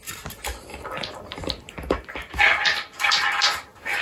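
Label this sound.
dog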